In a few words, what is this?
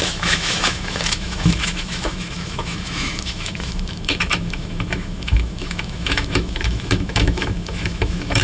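torque wrench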